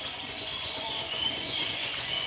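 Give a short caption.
A calf slurping wet rice feed from a plastic basin, with irregular wet lapping and splashing sounds. Small birds chirp high in the background.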